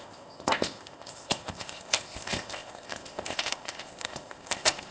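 Elm boards being set down into a tape-lined resin mould and shuffled into place: irregular light knocks and rubbing of wood against the taped mould.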